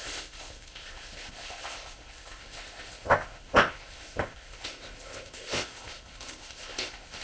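A parcel's packaging being handled and opened by hand: scattered rustles and crackles, with two loud sharp noises close together about three seconds in and a few lighter ones after.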